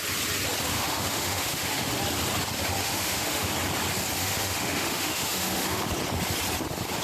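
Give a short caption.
Wind buffeting the microphone and water rushing past the hull of a moving sightseeing boat, over a low engine hum.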